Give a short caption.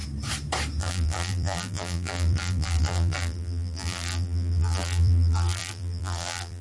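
Bristle paintbrush stroking acetone onto the cardboard back of a toy-car blister card.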